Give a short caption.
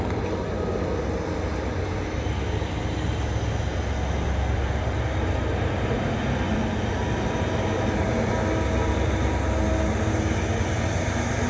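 Reading and Northern diesel freight train approaching: a steady low engine drone that grows gradually louder.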